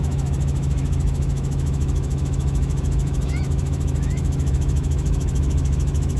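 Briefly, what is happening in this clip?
Helicopter engine and rotor drone heard inside the cabin in flight: a steady, loud, low hum that does not change.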